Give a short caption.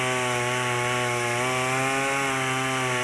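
Two-stroke chainsaw cutting through a log at high revs.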